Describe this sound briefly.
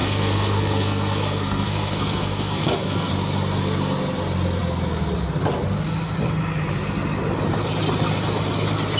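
Heavy diesel engine of construction machinery running steadily, its pitch shifting up and down a few times.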